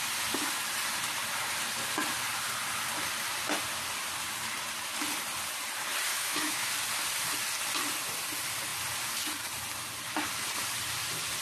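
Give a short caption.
Raw chicken pieces frying in hot oil in a metal wok, a steady sizzle, with scattered knocks and scrapes of a metal spatula against the pan as the chicken is stirred.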